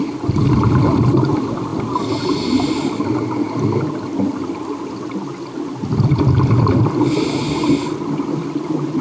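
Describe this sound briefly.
A scuba diver breathing through an open-circuit regulator underwater.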